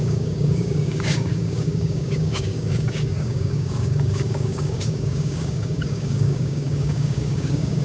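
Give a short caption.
A steady, even low mechanical hum.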